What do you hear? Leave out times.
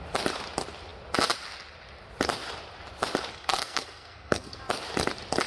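Consumer 200-gram fireworks cakes and shells going off in quick succession: many sharp bangs and pops, with stretches of hissing crackle between them.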